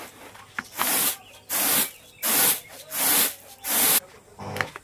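Grain swishing and rattling in a round bamboo winnowing tray as it is tossed, five times in a steady rhythm, a toss about every three quarters of a second.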